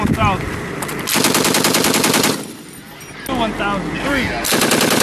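Belt-fed machine gun firing two bursts of about a second each, at roughly ten shots a second, with a pause of about two seconds between them.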